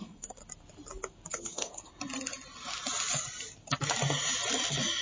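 Typing on a computer keyboard: scattered key clicks, with a steadier hiss in the second half.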